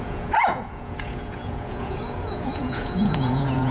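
Dogs at play: one sharp, loud bark about half a second in, then a lower, drawn-out dog vocalization starting near the end.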